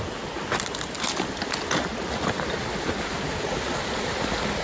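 River water rushing over a shallow riffle, a steady flowing noise. In the first two seconds it is crossed by several sharp crunches and clicks of footsteps on loose river stones.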